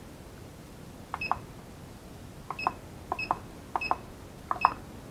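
Turnigy Reaktor 300W 20A hobby battery charger's buttons being pressed, each press giving a click and a short high beep, about six times at an uneven pace, as its program menu is scrolled to the lithium battery charge setting.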